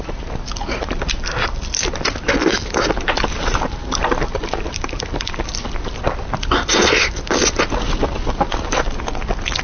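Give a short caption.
Close-up mouth sounds of a person eating raw marinated whole shrimp: irregular crunches and cracks as the shells are bitten, between stretches of wet chewing.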